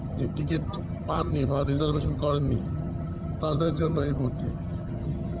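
People's voices talking in bursts over a steady low engine hum.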